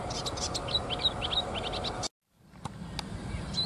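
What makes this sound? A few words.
marsh warbler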